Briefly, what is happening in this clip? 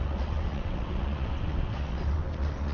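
Steady street traffic from the road beside a bike path, heard from a moving bicycle: a constant deep rumble with no single event standing out.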